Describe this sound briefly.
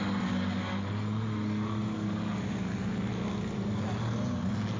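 Several racing stockcar engines running hard together in a heat, a loud, steady mix of overlapping engine notes as the cars lap and pass.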